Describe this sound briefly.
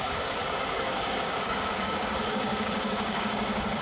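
Kenworth T680 semi truck's diesel engine running at low speed as the truck rolls slowly forward, getting louder as it comes closer.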